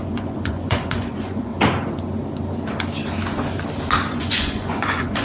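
Metal spoon spreading pizza sauce over dough on a metal pizza pan: quiet scraping with scattered light clicks and taps of the spoon, the sharpest just under four seconds in.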